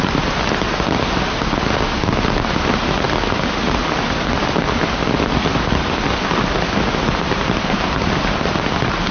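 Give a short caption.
Steady heavy rain: an even hiss of falling water dotted with many individual drop hits, unchanging throughout.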